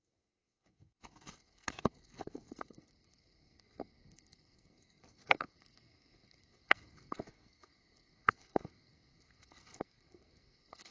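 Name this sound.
tool handling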